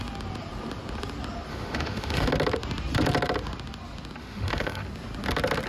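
Hong Kong double-decker tram running, with two pairs of sharp clattering knocks from the running gear, the knocks in each pair under a second apart, over the steady rumble of the ride.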